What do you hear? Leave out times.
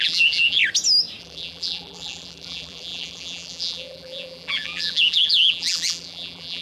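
Eastern olivaceous warbler singing.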